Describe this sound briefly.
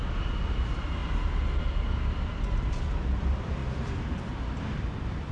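City street traffic noise.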